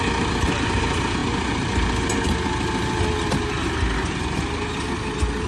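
Farm tractor engine running steadily, with a low rumble and a few sharp clicks.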